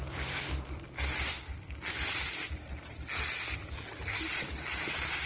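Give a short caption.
Leafy branch swept across a concrete tomb slab.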